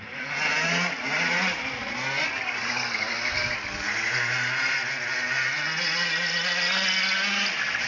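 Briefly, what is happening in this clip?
Go-kart engine revving up and down as the kart slides around, the pitch rising and falling repeatedly. The uploader says its crankshaft bearing is broken and it has no power.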